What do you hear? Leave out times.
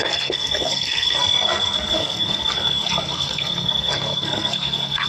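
1/12-scale MN99s RC crawler working over dirt and roots: its small electric motor and gears run under a steady high whine.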